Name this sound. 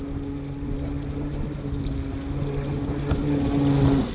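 RC boat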